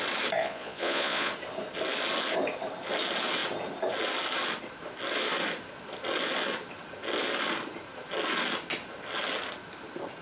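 A person drawing air through a mouthful of red wine to aerate it on the palate: a series of about ten airy slurps, roughly one a second, with a sharp click just after the start.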